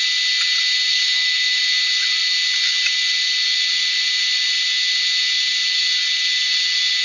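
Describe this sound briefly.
Metal lathe taking a power-fed facing cut across an aluminium block. It makes a steady high hiss with a thin whistling whine and no low rumble.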